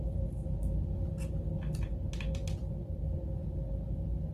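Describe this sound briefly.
Hot glue gun and cardboard being handled: a scattering of light clicks and taps as the gun is pressed to the cardboard seams, over a steady low hum.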